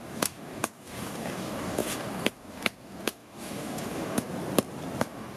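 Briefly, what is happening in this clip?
Hatchet hammering a sharpened wooden stake into the ground to peg out a tarp shelter.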